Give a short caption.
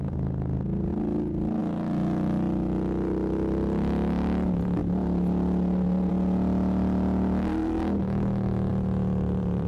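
Triumph Speed Twin 1200's parallel-twin engine running under load while riding, its pitch rising and falling several times with the throttle.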